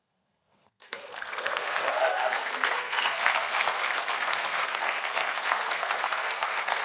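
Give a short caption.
An audience applauding, with a few cheers.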